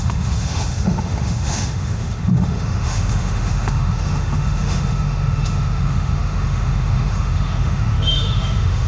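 Steady low outdoor rumble, with scattered faint clicks, a louder knock about two and a half seconds in and a short high squeak near the end.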